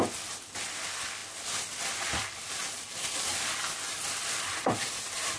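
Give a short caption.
Gloved hands kneading and mixing raw ground-meat mixture in a ceramic bowl: disposable plastic gloves rustling and the mince squishing, with three short smacks.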